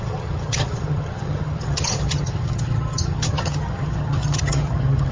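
Kitchen scissors snipping through raw blue swimmer crab shell over a metal bowl, giving a series of sharp, irregular clicks and crunches. A steady low hum runs underneath.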